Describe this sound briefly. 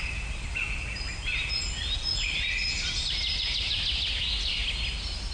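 Birdsong.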